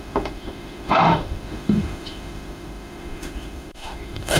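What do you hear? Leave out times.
Kitchen knife chopping green garlic stalks on a wooden cutting board: sharp knocks of the blade on the board.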